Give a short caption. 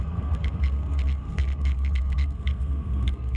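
Wind rushing over a bicycle-mounted action camera's microphone at riding speed, with steady road rumble and rattle from the bike.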